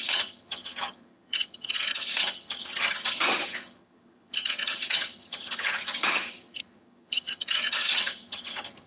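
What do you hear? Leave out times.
Coins being fed one after another into the coin slot of a coffee vending machine.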